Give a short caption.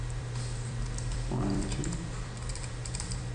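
Typing on a computer keyboard: short runs of quick key clicks with pauses between words, over a steady low hum.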